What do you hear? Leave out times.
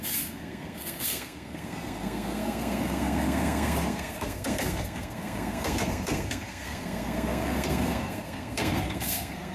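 Mack LR garbage truck's diesel engine revving up and down in repeated surges to drive the hydraulics, as the Curotto Can's arm lifts green-waste carts, tips them into the can and sets them back down. Sharp bangs and clatter come from the plastic carts and the lift mechanism.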